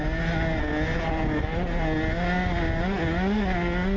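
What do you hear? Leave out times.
Onboard sound of a KTM 150 SX single-cylinder two-stroke motocross engine being ridden hard, its pitch rising and falling over and over as the rider accelerates, shifts and backs off through the track's corners and straights.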